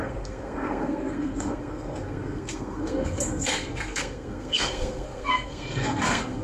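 Household knocks and clicks, as of crockery being carried and handled, over a steady low hum; the knocks begin about two and a half seconds in.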